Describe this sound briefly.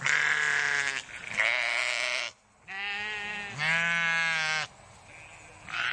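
Goat bleating over and over.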